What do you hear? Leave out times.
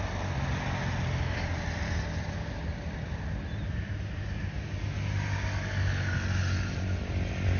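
A low, steady rumble of distant aircraft engines.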